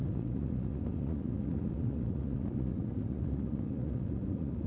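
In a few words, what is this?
jet engine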